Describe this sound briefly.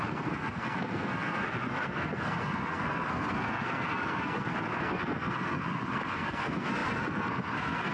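Jet engines of a Boeing 737 airliner running at taxi power: a steady whine and rush that holds even throughout.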